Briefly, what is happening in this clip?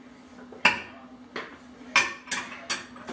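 Small glass prep bowls clinking against the rim of a glass mixing bowl as sugar and spice are tapped out of them.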